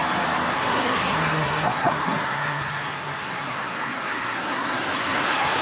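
Steady road traffic, cars passing on the street. Two short sharp clicks come about one and a half seconds in, and a brief two-note falling tone sounds near the end.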